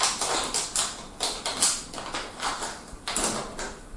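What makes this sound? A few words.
plastic packaging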